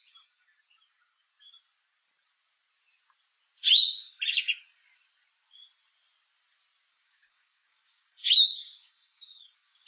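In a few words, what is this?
bird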